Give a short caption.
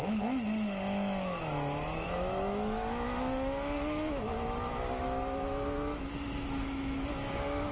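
Kawasaki ZX-4RR's 399 cc inline-four engine accelerating hard under way.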